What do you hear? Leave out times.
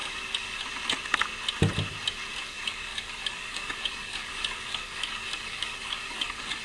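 Antique officer's carriage alarm clock movement running: its balance-wheel escapement ticking rapidly and evenly.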